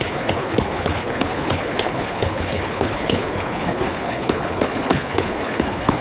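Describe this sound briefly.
Stones clicking and knocking together as they are handled at a creek's edge.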